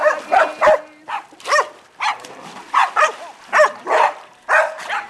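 Dog barking in short, loud barks repeated about twice a second.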